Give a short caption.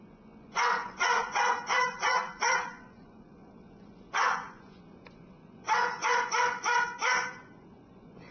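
White cockatoo imitating a dog's bark: quick volleys of four to eight short barks.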